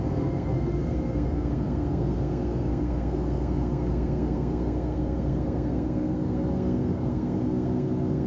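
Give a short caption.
Steady in-flight cabin drone of a Boeing 757-200 heard from inside the cabin: jet engine and airflow noise with a few steady low hums running through it.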